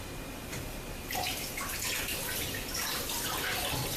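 Water running from a kitchen tap and splashing as hands are washed under it, starting about a second in.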